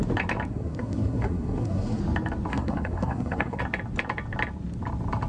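Steady low rumble of a car in motion, heard from inside a plastic pet carrier, with light, irregular clicking and rattling.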